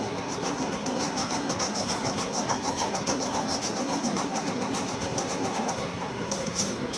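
A copper coin scratching the coating off a scratch-off lottery ticket in quick, regular back-and-forth strokes. It eases off near the end, leaving a few light scrapes.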